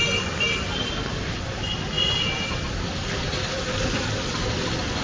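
Wet-street traffic ambience: a steady low hum of passing vehicles and tyres on the wet road, with short high-pitched beeps near the start and again about one and a half seconds in.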